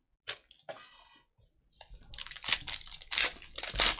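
Foil trading-card pack wrapper of a Panini Contenders football pack being crinkled and torn open by hand, loud and noisy, starting about two seconds in after a couple of soft taps.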